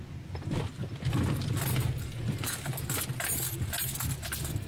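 Irregular jingling rattles and rustles close to the microphone, starting about half a second in, over the steady low hum of a car.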